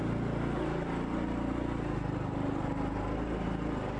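Small geared motorbike engine running under load as it climbs a steep slope, a steady low engine note.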